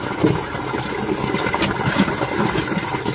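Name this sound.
water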